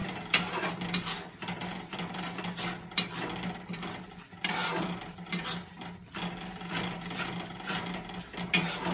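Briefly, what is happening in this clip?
A spatula scraping and stirring thick masala against the inside of an iron kadhai, a continuous run of quick rasping strokes as the masala is roasted (bhuna), over a steady low hum.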